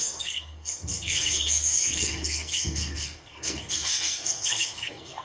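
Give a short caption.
Budgerigar chatter: fast, continuous chirping, warbling and squawks.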